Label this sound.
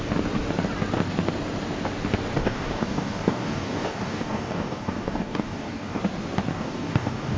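soundtrack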